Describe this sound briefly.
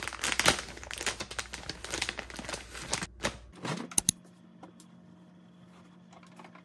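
Refrigerator being sorted and cleaned out by hand: bottles, containers and packages in the door pockets and freezer drawer being moved, with irregular clicks, knocks and rustling.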